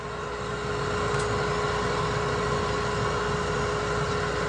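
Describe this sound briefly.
Kobalt sliding dual-bevel miter saw cutting a wood block.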